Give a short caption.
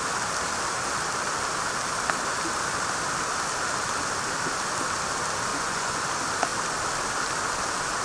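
Heavy rain falling steadily on a pine forest, an even hiss.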